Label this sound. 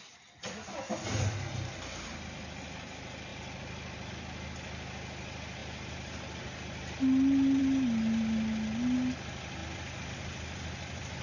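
car engine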